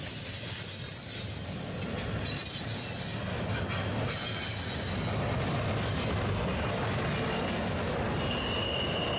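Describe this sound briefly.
Freight cars of a CSX intermodal train rolling past close by, with a steady rumble and clatter of steel wheels on the rails.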